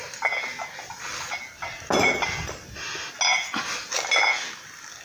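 Barbell weight plates clanking against the bar as it is lifted and lowered through repetitions. There is one loud metallic clank about one and a half seconds in, then a few lighter clinks that ring briefly.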